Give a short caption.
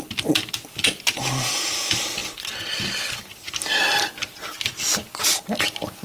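Close handling noise from a perfboard and its components: scattered clicks, taps and rattles as leads are pushed through the board and it is turned over and set back into its clamp holder.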